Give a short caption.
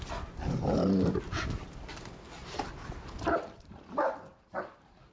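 Wolfdogs greeting people excitedly: panting and scuffling close by.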